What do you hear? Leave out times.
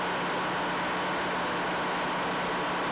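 Old Meadows circular sawmill running under its belt drive, a loud steady machine hum with a constant low tone.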